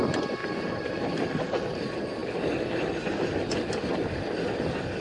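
GT Avalanche hardtail mountain bike rolling fast down a rough dirt road: steady tyre noise on packed dirt and loose stones, with scattered clicks and knocks as the bike jolts over bumps.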